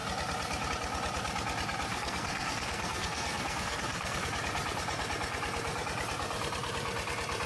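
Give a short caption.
A small diesel engine runs steadily with a fast, even knocking beat as it drives a belt-driven centrifugal irrigation pump.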